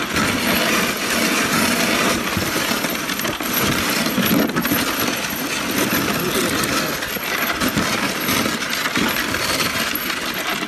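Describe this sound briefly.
Dog sled gliding over snow behind a husky team: the runners scraping and hissing.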